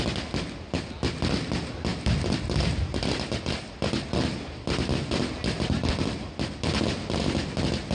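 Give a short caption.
Firecrackers bursting in a rapid, ragged crackle of bangs.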